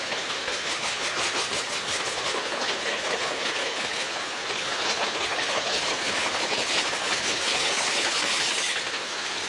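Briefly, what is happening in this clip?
Freight train's coal hopper cars rolling past, steel wheels clicking rapidly over the rail joints in a steady rumble that swells and eases.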